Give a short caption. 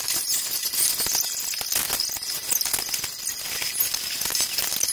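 LEGO bricks being handled and pressed together: irregular small plastic clicks and taps.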